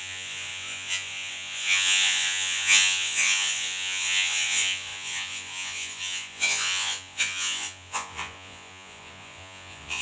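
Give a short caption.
Masala paste sizzling as it fries in oil in a pan, with a spatula stirring and scraping it in quick repeated strokes.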